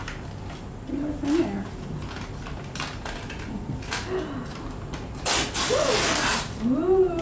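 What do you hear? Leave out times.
Wrapping and tissue paper rustling and crinkling as a gift is unwrapped.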